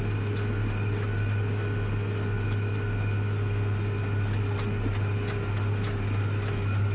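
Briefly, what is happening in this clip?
Case IH Magnum tractor's diesel engine running steadily at road speed under the load of a towed baler, heard from inside the cab.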